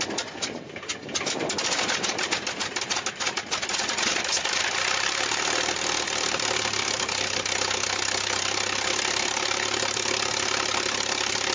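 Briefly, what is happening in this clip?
The Packard Merlin V-12 of a P-51C Mustang starting.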